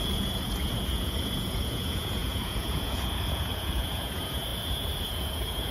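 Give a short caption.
Crickets trilling steadily in one high, unbroken pitch over a faint low background rumble.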